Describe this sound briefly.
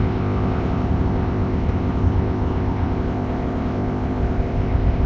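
NJ Transit GP40PH-2B diesel locomotive's head-end power set running steadily: a loud, even hum with several whining tones over a noisy drone.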